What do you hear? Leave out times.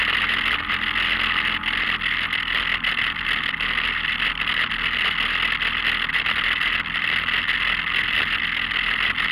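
Off-road vehicle's engine running steadily as it drives along a rough dirt trail, picked up by a camera on the hood, with a steady hiss over it.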